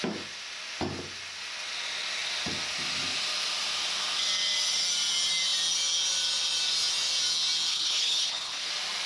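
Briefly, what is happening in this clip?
Angle grinder grinding a metal exhaust pipe.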